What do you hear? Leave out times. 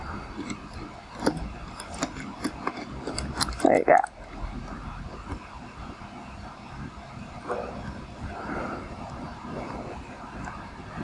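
Metal clinks and clicks of the stainless-steel fittings on a Soxhlet extraction column as the condenser is fitted and tightened onto it with its seals.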